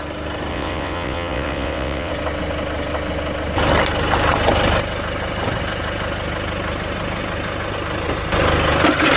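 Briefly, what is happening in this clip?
A car engine idling steadily while its tyre crushes plastic toys.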